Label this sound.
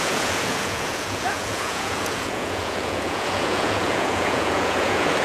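sea waves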